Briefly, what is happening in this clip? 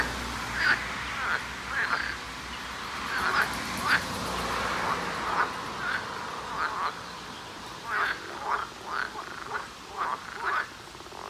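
A chorus of frogs giving breeding calls: short croaks repeated over and over, many voices overlapping.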